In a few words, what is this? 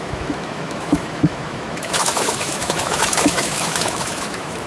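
river water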